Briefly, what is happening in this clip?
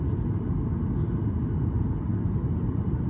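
Steady cabin roar inside a Boeing 737 MAX 8 in flight: airflow and CFM LEAP-1B engine noise, heaviest in the low range, with a faint steady hum above it.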